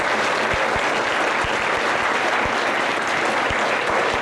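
Audience of school students applauding, steady clapping.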